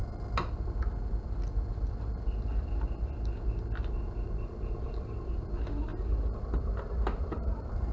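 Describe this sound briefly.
Screwdriver and handling clicks and knocks as the plastic back cover of a CRT television is unscrewed and worked loose. They come at irregular intervals over a steady low rumble, and a faint high rapid ticking comes and goes.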